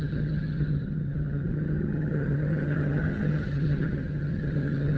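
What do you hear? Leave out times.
Ice-racing car's engine running hard under load, its pitch rising and falling as the driver accelerates and lifts through the corners of an ice track, heard onboard.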